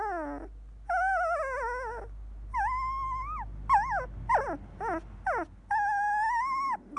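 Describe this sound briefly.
16-day-old Labrador retriever puppies whimpering and squeaking.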